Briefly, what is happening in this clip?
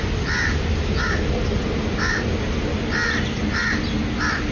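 A bird giving short repeated calls.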